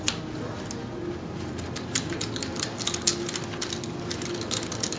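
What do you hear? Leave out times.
A hand tool works on the cylinder head of a Mercedes OM642 3.0 V6 diesel, making a long run of small, quick metal clicks and clinks like a ratchet wrench turning. This is the compression-test fitting being moved from one cylinder to the next.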